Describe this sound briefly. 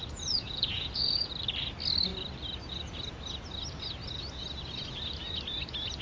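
Small birds chirping and twittering, many short calls, with a steady high whine and a low hum underneath.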